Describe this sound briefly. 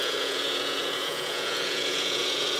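Magic Bullet blender motor running continuously, grinding rolled oats into flour.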